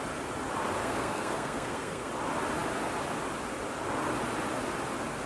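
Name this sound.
rowing machine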